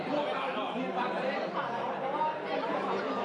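Overlapping chatter of several people talking at once, steady and without a pause.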